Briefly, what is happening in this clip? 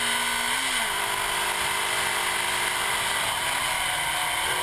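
Suzuki Swift Sport rally car's 1.6-litre four-cylinder engine under hard acceleration, heard from the front bumper with wind and tyre noise.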